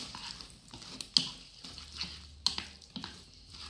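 Chopsticks stirring a wet mixture of minced pork, egg and tofu in a bowl: soft squelching with a few sharp clicks of the chopsticks against the bowl.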